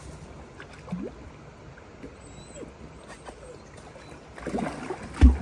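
Dalmatians wading and pawing in shallow river water: small splashes and sloshing, with a louder splash and a heavy thump near the end.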